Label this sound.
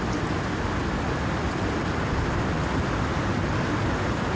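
rain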